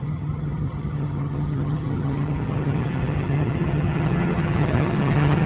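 DSB IC4 (class MG) diesel multiple unit approaching along the platform, its engine and wheel noise growing steadily louder as it nears.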